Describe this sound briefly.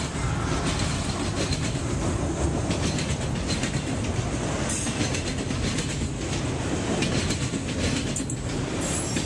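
Diesel-hauled freight train approaching and passing.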